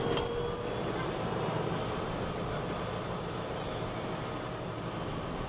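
Fendt 936 Vario tractor's engine running steadily under load as it pulls a ridger through the soil, moving away and slowly fading.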